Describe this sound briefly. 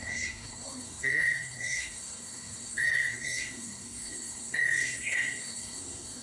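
A steady high insect buzz with a few faint chirps.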